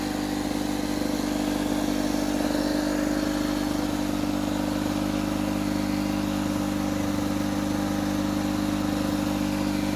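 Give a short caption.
A 1967–68 Lawn-Boy 3054 mower's two-stroke engine running steadily at a constant speed.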